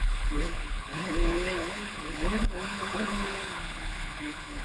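Yamaha YZ85 two-stroke dirt bike engine racing over rough dirt, its revs rising and falling as the rider works the throttle, with sharp climbs in pitch about half a second, about one and a third seconds and about two and a half seconds in. Steady wind noise runs underneath.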